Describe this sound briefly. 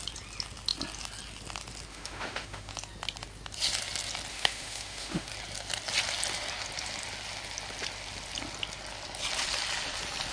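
Sliced taro-leaf rolls frying in hot mustard oil in a wok, a sizzling hiss with crackling spatter.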